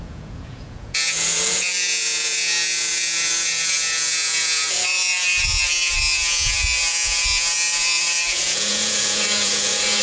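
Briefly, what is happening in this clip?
Small pen-style rotary tool running an abrasive drum against a chrome-plated calendar frame, polishing off rust.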